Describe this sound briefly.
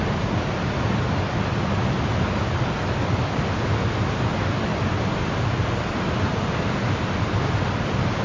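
A slow river flowing: a steady, even wash of water with no distinct splashes.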